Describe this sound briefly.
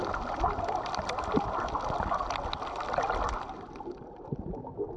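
Underwater water noise picked up through a submerged action camera: a muffled rushing and gurgling of seawater that swells in several long stretches.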